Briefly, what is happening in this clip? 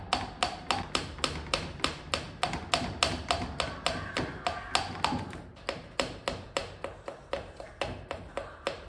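Valve being hand-lapped into its seat in a Honda PCX 125 cylinder head with lapping compound.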